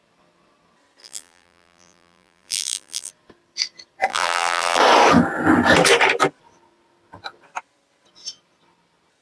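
Metal parts of an old hammer drill being handled during restoration: scattered metallic clicks and clinks, with a loud hiss lasting about a second around the middle, followed by a quick run of clinks.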